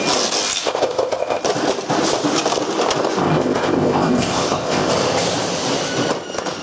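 Clear plastic pachinko-machine trim pieces clattering and knocking against each other and the bin as they are handled and pulled apart, with loose screws rattling. The sound fades out near the end.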